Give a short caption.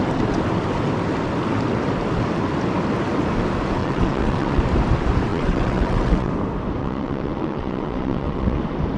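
River rapids rushing steadily, with wind rumbling on the microphone.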